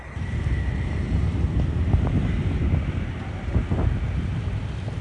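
Wind buffeting the microphone outdoors, an uneven gusting low rumble.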